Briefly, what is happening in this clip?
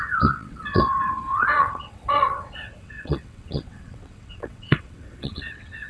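Birds calling on an old film soundtrack: many short high chirps.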